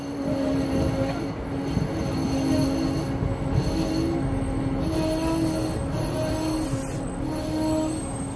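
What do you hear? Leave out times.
Amtrak passenger train of stainless-steel Amfleet coaches rolling past.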